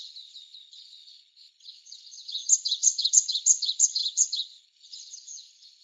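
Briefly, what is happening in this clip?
Japanese tit singing.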